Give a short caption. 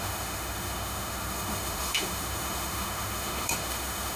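Creamy mushroom sauce bubbling and sizzling steadily in a nonstick frying pan, with about half a dozen sharp clicks of tongs against the pan as pork steaks are laid back into the sauce.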